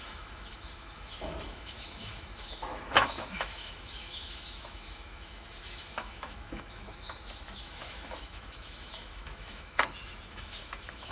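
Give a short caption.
Occasional metal clinks and knocks from hands working over the exposed rocker arms and injectors of a Nissan GE13 engine.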